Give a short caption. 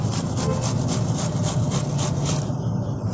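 Raw cauliflower being grated on a stainless steel box grater.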